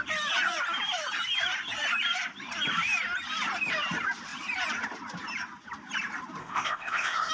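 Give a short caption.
A crowd of broiler chickens squawking and clucking, many short calls overlapping without a break, as the birds are caught and crated.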